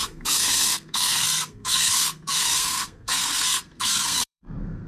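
Aerosol spray can sprayed onto a cloth in about seven short blasts, each about half a second long, with brief pauses between. The spraying cuts off about four seconds in.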